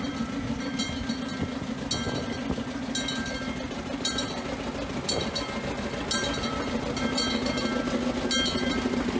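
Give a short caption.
Small Plymouth switcher locomotive's engine running steadily as it rolls slowly past with two flatcars.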